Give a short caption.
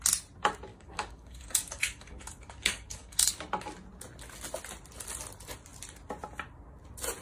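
Clear plastic packaging crinkling and tearing as it is cut with a utility knife and pulled off a box.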